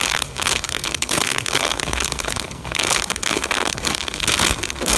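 Clear plastic bags around squishy toys crinkling and rustling as they are handled and squeezed.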